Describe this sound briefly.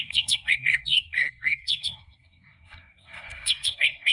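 Male green leafbird (cucak ijo) singing.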